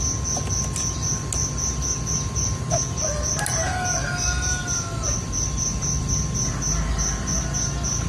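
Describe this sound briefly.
A male green junglefowl calling.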